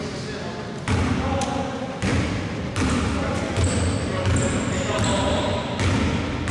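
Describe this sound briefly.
A basketball bouncing on a wooden gym floor, with sneakers squeaking in short high squeals and players' voices calling out, in a large echoing hall.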